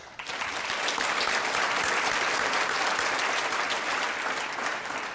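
Audience applauding: many hands clapping, building over the first second and dying away near the end.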